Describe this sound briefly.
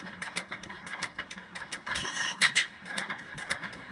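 A 6 hp Master Workman inverted flywheel engine running, with a fast, even clatter of its valve gear and mechanism.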